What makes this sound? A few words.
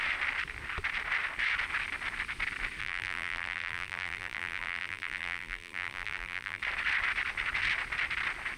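ocean surf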